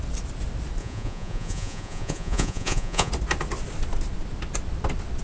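Parts being handled inside a Power Mac G5's aluminium case as its plastic twin-fan cage is lifted out and the hands work in the lower bay: scattered small clicks and light knocks, thickest around the middle and again near the end.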